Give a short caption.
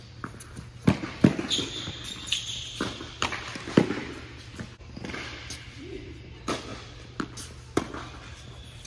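Tennis rally on an indoor hard court: sharp racquet strikes and ball bounces, echoing in a large hall, with brief high squeaks from shoes on the court surface.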